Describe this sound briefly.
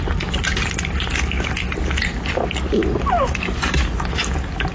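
Puppies chewing and crunching kibble from a stainless steel dish, a scatter of small wet clicks and crunches.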